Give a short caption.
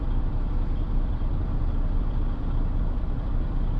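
Diesel engines of container straddle carriers running in a steady low drone.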